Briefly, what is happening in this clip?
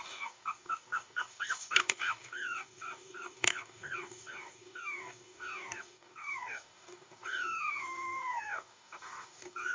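A 22-day-old toy poodle puppy whining and squeaking over and over.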